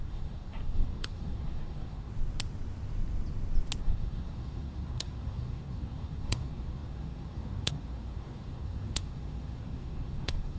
Folkhögskolevägen, Nyland, Sverige - Electrical fence
Electrical fence and insects and birds.
Norrland, Sverige, 5 September 2020, ~15:00